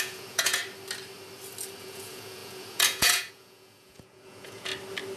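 Plastic spoon knocking and scraping against a clear plastic tub while garlic, red chili flakes and salt are stirred together: scattered light knocks, with a louder pair about two and a half seconds in and a quick run of taps near the end.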